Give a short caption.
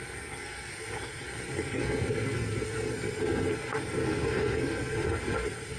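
Hurricane-force wind: a steady rush.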